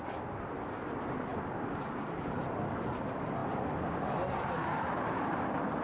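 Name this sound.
vehicle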